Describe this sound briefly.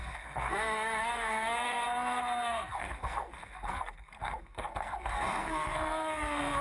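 Miss Geico RC racing catamaran's motor running at speed, heard from on board over the hiss of spray.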